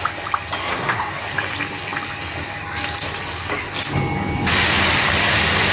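Samosas sizzling in hot oil in an aluminium karahi, with small clicks and crackles as a wire skimmer lifts them out. About three and a half seconds in, the frying becomes a steadier, louder hiss.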